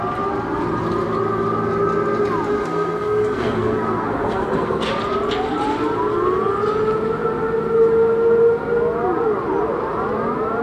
Binckhorst - Luchtalarm Test Dec 2011
Monthly Dutch sirens test in the industrial area of Binckhorst. Binaural recording.
Binckhorst Mapping Project